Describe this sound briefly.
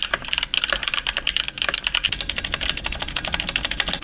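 Rapid typing on a Cooler Master CK721 mechanical keyboard with stock red linear switches and lubed stabilizers: a steady run of keystroke clacks with space bar and Enter presses mixed in. The reviewer judges it pretty good for stock, with the space bar a little bit hollow.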